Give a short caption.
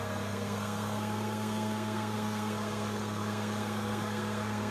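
Pickup truck engine held at high revs with only a slow creep upward while the rear tyre spins in a smoky burnout.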